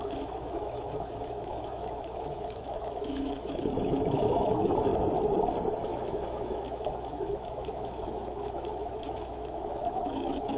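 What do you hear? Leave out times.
Scuba diver's regulator underwater: exhaled bubbles rushing and gurgling in long, loud stretches, with quieter gaps between breaths.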